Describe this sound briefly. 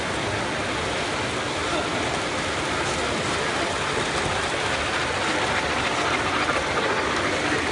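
O gauge model trains running on the layout's track: a steady clatter of wheels over rail joints with the hum of their electric motors.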